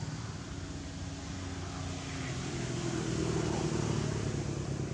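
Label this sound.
vehicle engine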